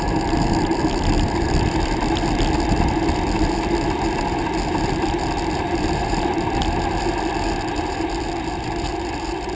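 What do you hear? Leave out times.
Bicycle coasting downhill on pavement: wind rushing over the camera microphone and the tyres humming on the asphalt.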